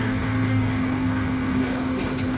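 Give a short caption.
Trolleybus interior ride noise: a steady hum from the electrical equipment over a shifting low drone as the trolleybus drives.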